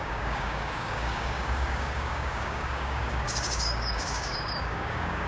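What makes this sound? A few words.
bird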